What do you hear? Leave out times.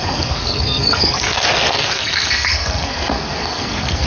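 Water splashing and pouring off a collapsible octagonal fish trap net as it is hauled out of the river, shaken and dipped back in, in irregular splashes.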